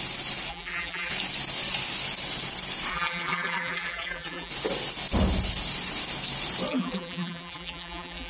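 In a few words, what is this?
frying garlic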